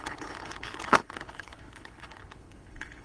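Old, brittle plastic blister pack being peeled and handled: light clicks and crackles, with one sharp snap about a second in. The 21-year-old plastic has yellowed and is cracking as it is worked.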